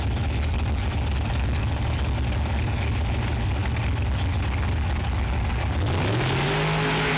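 Rear-engine dragster's engine running loud with a heavy low rumble at the start line, then about five and a half seconds in it revs up and launches, pulling at full throttle as the car leaves.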